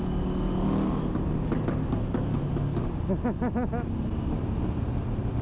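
Motorcycle engine running, its note falling gradually in pitch, with a few faint spoken words a little past halfway.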